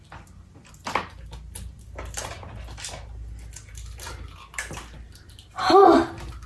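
An egg being cracked and its shell pulled apart over a stainless steel mixing bowl: scattered small taps and clicks. About five and a half seconds in, a child gives a short, loud vocal exclamation.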